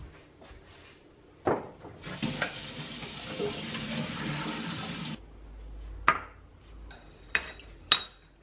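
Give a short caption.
Kitchen handling sounds: a few clinks of a metal pot and utensils.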